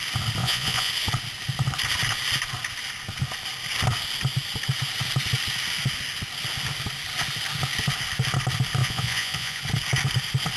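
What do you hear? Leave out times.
Wind buffeting a handheld camera's microphone, a steady rushing hiss with low irregular rumbles.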